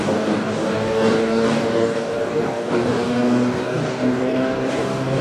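Old Sydney single-deck electric suburban train (a 'Red Rattler') running, heard from inside the carriage: a steady motor hum and whine that slowly rises in pitch, with occasional clicks.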